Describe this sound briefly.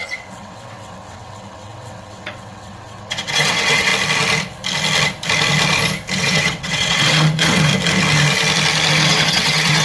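An angle grinder runs with its disc pressed against a wood blank spinning on a lathe, its pitch wavering.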